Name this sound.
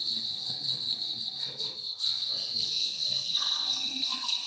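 insect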